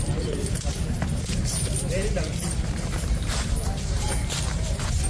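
Iron chains on a walking captive elephant's legs clinking and jangling in irregular clusters over a steady low rumble, with people's voices in the background.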